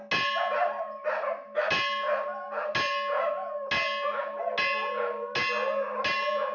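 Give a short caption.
Hanging bronze temple bell struck by hand.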